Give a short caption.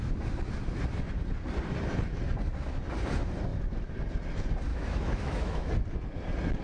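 Freight cars of a long mixed freight train rolling past close by: a steady rumble of steel wheels on rail, broken by repeated clacks as the wheels cross rail joints.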